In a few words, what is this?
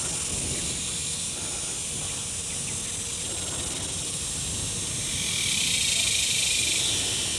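background hiss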